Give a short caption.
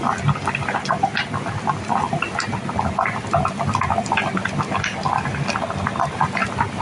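Water at a rolling boil in an electric kettle with eggs in it: dense, irregular bubbling and popping over a low rumble.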